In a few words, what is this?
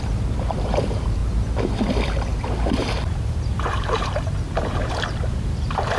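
wading footsteps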